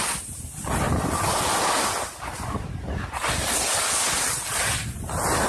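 Wind rushing over the microphone and skis scraping and hissing over packed snow on a downhill run, the rush swelling and easing every second or two.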